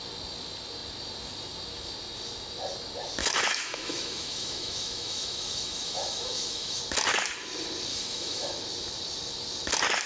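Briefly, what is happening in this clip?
Four single .22 LR rifle shots from a scoped Ruger 10/22 Target Lite semi-automatic firing SK Rifle Match standard-velocity ammunition.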